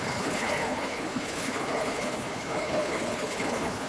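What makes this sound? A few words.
vacuum cleaner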